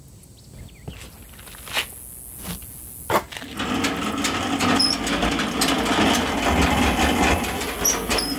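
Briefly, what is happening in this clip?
Wood embers crackling with scattered sharp pops.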